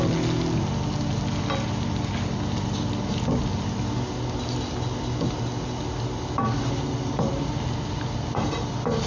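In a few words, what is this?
frying pan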